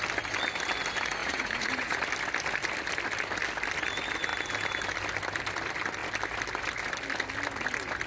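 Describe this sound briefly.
Audience applauding steadily, with a few faint voices calling out.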